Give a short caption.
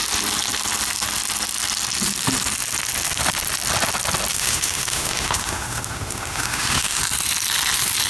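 Food sizzling and crackling as it fries in a cast-iron skillet over a campfire.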